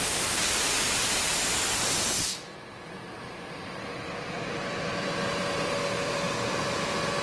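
Compressed air hissing loudly out of the open drain valve on the air compressor's receiver tank, cut off suddenly a little over two seconds in as the valve is shut. Then the Atlas Copco GX11 15 hp rotary screw compressor running, a steady hum with a thin whine, slowly growing louder.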